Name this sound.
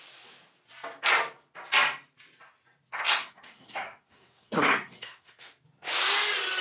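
power drill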